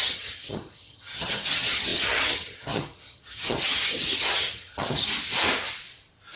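A man's sharp, hissing exhalations, one with each punch as he shadowboxes hooks and ducks, coming roughly every one and a half to two seconds.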